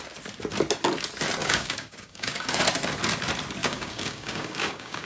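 A USPS Priority Mail shipping mailer crinkling and rustling as it is opened and handled, with a string of irregular crackles and clicks and a brief lull about halfway through.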